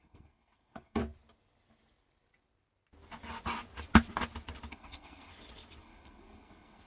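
Small metal parts of an old bicycle lamp being handled. There are a couple of soft knocks about half a second in, then a gap of silence, then a run of light clicks and taps as the parts are picked up and set down on a hard floor, the sharpest tap about three and a half seconds in.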